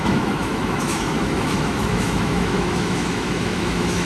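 Subway train running along the track: a steady rumble of wheels on rail with a low hum. There are a couple of faint clicks in the first second or so.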